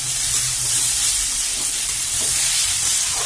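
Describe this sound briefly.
Pumpkin-and-potato bhujiya sizzling in oil in a kadhai as a metal spatula stirs it through the just-added coriander and chili powder, with light scrapes of the spatula on the pan.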